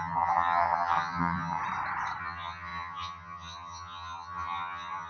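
Black-tailed deer crunching bird seed from a hand: faint, irregular small clicks over a steady hiss.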